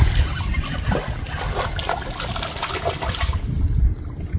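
Water trickling and splashing in irregular small bursts at the river's edge, over a steady low rumble, with a quieter stretch near the end.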